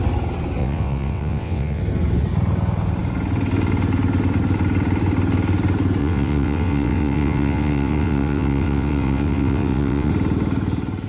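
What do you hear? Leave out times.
1968 Cub Cadet 125 garden tractor's single-cylinder Kohler engine running steadily while the tractor drives, hauling branches.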